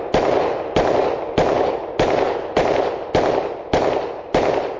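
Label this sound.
pistol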